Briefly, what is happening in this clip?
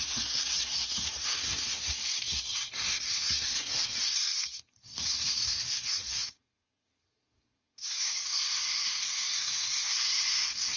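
Clockwork spring motor of a vintage Japanese wind-up tin toy dog whirring.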